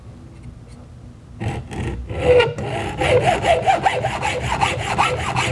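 Hacksaw cutting through aluminium compressed-air pipe. Quick rasping back-and-forth strokes, about five a second, start about one and a half seconds in, each with a wavering ringing tone from the blade and pipe.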